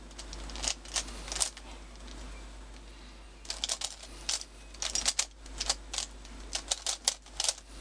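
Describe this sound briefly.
A plastic MoYu WeiLong 3x3 speedcube being turned by hand in quick bursts of clacking layer turns, with short pauses between bursts, as it is scrambled for the next timed solve.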